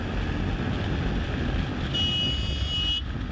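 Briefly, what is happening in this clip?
Motorcycle engine accelerating, its pitch rising.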